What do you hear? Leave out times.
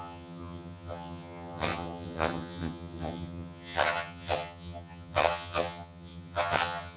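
Frontón rally: a ball struck by paddles and smacking off a concrete wall and court, a long series of sharp cracks, often two in quick succession.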